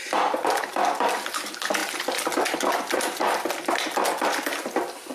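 Wire whisk beating cold, set custard in a glass bowl: rapid, irregular clinks and taps of the whisk against the glass, starting just under half a second in. The custard has gone gelatinous on cooling and is being broken up to make it smooth.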